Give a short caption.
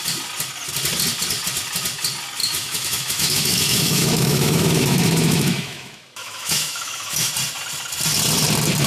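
Twin-turbo Camaro's Proline 481X V8 running.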